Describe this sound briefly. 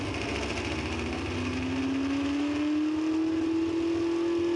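Pro stock two-wheel-drive pulling truck, a vintage Ford F-series pickup with upright exhaust stacks, running at full throttle while it pulls the sled.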